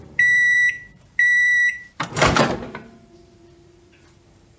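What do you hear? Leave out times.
Microwave oven finishing its cycle.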